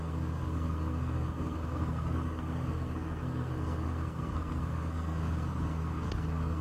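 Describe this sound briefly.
Cabin drone of the Aero Commander L-26B's twin piston engines in level flight, steady throughout.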